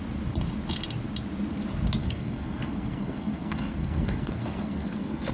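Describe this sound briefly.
Scattered small metallic clicks and ticks of a hex (Allen) key working the 3 mm screws out of a bookshelf speaker's coaxial midrange driver, over a low steady hum.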